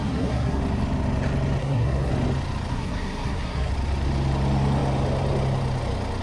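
Triumph Tiger 800 XRx's three-cylinder engine idling steadily, the motorcycle standing still, its pitch shifting slightly a couple of times.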